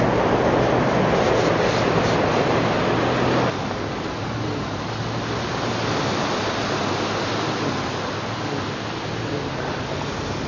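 Steady rushing noise of sea waves and wind. About three and a half seconds in it changes abruptly to a slightly quieter, thinner rush.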